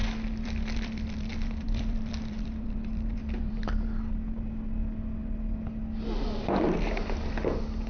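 Hands handling small telescope accessories and rummaging in a cardboard box: light clicks and crinkling of packaging, with a louder rustle about six seconds in, over a steady low hum.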